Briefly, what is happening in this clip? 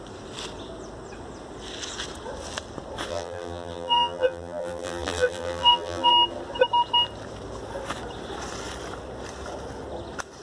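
Minelab Vanquish 440 metal detector giving short beeps as its coil is swept over the ground, signalling a buried metal target.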